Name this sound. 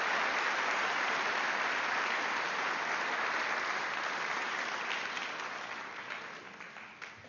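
applause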